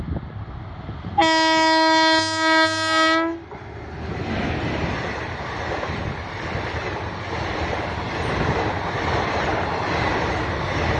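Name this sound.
train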